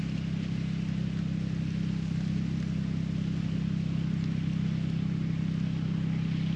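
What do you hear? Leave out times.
A motor running with a steady low hum.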